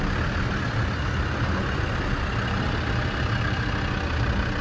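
Land Rover Defender's engine running steadily as the vehicle drives slowly past, a low, even engine note with no change in pace.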